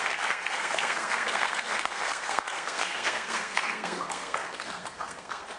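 Audience applauding, a dense patter of many hands that dies away over the last couple of seconds.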